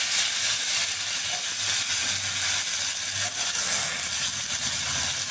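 Hot tempering oil with mustard seeds, sesame seeds, green chillies and curry leaves hissing and sizzling steadily, with about half a cup of water just poured in boiling up into steam.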